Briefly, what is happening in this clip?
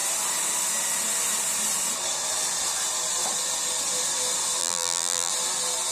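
Large sawmill band saw running steadily while a wooden slab is pushed through its blade. It makes a continuous hissing whine with no pauses.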